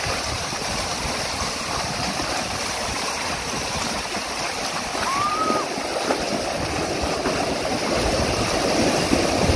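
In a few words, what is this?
horse herd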